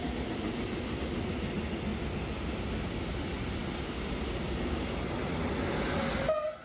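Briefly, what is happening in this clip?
Freight trains rolling through the station: a Lokomotion Class 186 electric locomotive hauling intermodal wagons loaded with containers and lorry trailers, with steady wheel rumble and clatter on the rails.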